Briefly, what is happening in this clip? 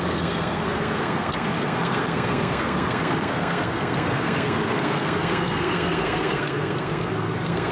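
Steady city road-traffic noise heard from a moving hand-pulled rickshaw, with the rumble of its wheels rolling on the road and a few short clicks and rattles.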